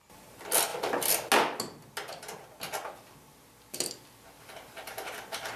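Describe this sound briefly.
Irregular knocks and clatters as bolts are undone and the plastic body panels are handled on a small 100cc quad ATV.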